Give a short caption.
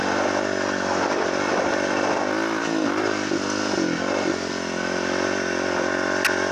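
Kawasaki KLX300 dirt bike's single-cylinder four-stroke engine running under way on a trail, heard from the rider's helmet, its pitch rising and falling as the throttle is rolled on and off.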